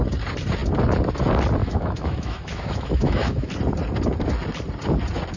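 Wind buffeting the microphone: a loud, irregular rumble that surges and dips.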